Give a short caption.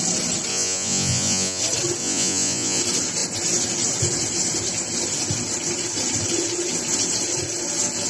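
A steady, high hiss that holds at an even level throughout, rushing like running water.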